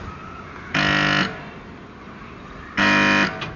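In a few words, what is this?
level crossing buzzer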